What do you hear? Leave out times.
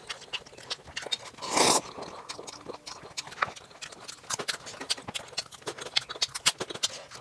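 Close-miked eating sounds: noodles slurped in, with chewing and many wet mouth clicks, and louder slurps several times.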